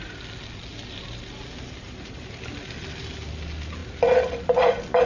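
Butter and chili-oil sauce sizzling gently in a frying pan as a metal spoon stirs it. About four seconds in, the spoon scrapes loudly across the pan several times in quick succession.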